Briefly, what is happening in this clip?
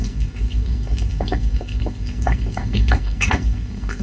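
Kitten eating chunks of wet cat food from a plastic bowl: faint, irregular wet smacks and clicks of chewing and licking, with a few louder ones.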